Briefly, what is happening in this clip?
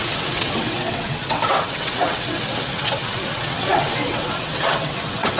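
Noodles and vegetables sizzling on a hot steel flat-top griddle.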